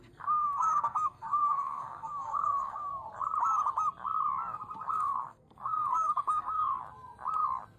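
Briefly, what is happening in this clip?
Zebra dove (perkutut) cooing: quick runs of short, rippling coos, repeated in bursts with brief pauses between them.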